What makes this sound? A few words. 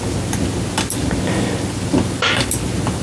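tweezers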